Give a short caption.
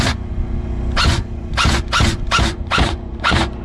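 Airsoft rifle firing.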